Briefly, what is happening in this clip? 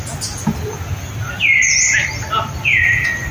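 Wild birds calling: a series of short whistled notes that each slide downward and level off, coming in irregular runs.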